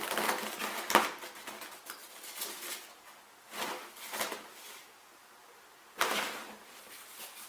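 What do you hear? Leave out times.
A cat scrambling and batting inside a fabric play tunnel: the tunnel's material rustles and crackles in irregular bursts, mixed with quick taps and scratches of paws, with quieter pauses between the flurries.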